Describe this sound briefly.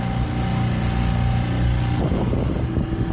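The trimaran's outboard motor running steadily at cruising speed.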